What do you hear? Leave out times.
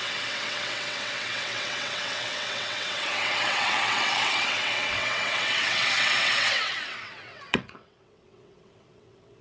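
Dyson Airwrap-dupe hot-air styler blowing.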